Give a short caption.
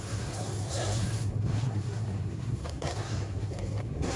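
Crumbled dry sand-cement and grit poured from the hands back into a tub: a steady gritty hiss of falling grains with a few small clicks, broken by two short pauses, over a low steady hum.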